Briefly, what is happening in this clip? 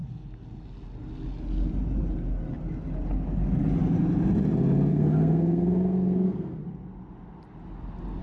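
A car engine revving hard in repeated rising surges as the car spins donuts.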